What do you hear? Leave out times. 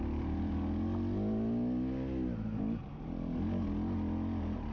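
Off-road motorcycle engine on a trail ride, the throttle opening and closing again and again so the pitch keeps climbing and dropping.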